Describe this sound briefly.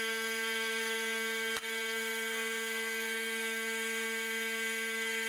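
Electric air compressor motor switching on and running with a steady hum while a tire is inflated through a hand-held inflator gauge. A few light clicks sound over it.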